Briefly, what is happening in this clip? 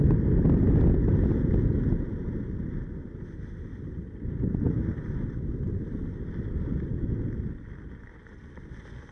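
Wind buffeting the microphone of a camera carried by a skier moving fast downhill.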